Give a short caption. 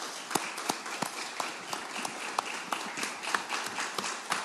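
Audience applause.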